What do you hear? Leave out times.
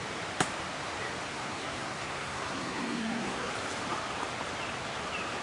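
Steady, even hiss of forest background noise.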